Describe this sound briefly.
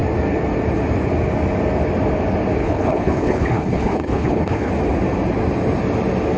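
Jet engines of a taxiing Airbus A321neo.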